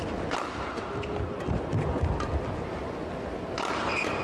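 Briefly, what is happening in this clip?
A badminton doubles rally.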